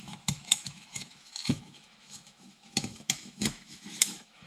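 Handling noise from a plastic oil filter housing cap as a rubber O-ring is stretched and worked onto it by hand: irregular sharp clicks and taps with a few dull knocks.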